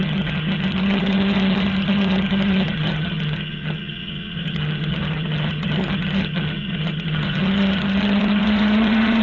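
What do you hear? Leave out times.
Sport motorcycle engine heard from onboard at speed, with heavy wind rush.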